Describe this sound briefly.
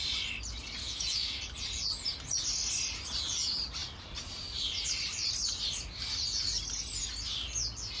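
A flock of house sparrows chirping continuously, many birds calling over one another.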